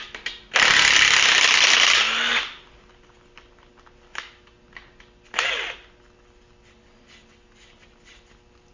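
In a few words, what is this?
impact wrench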